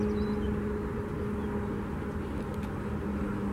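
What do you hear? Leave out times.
Steady, distant engine drone, one low hum with a fainter higher tone above it, over a low rumble. Faint high chirps come and go.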